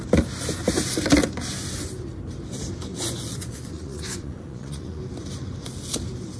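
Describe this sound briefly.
Cardboard box being opened.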